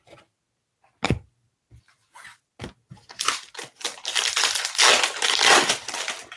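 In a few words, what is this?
card pack wrapper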